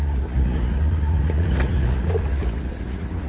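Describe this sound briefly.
Toyota LandCruiser 200 series engine heard from inside the cabin, crawling along a rough dirt track in low range.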